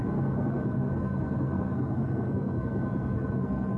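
Helicopter hovering low, its engine and rotor making a steady drone.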